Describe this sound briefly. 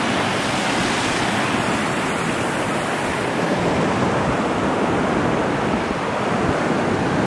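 Shallow, clear river flowing fast over rocks and pebbles: a steady, even rush of running water with small cascades over the stones.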